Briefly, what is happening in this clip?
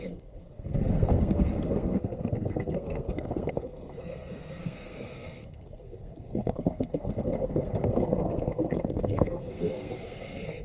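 Scuba diver breathing through a regulator underwater.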